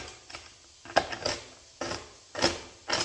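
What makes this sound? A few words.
knife chopping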